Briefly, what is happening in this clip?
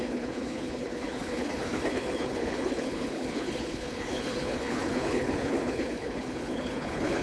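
Freight train cars rolling past close by: the steady rumble and clatter of steel wheels on the rails, swelling and easing slightly as the cars go by.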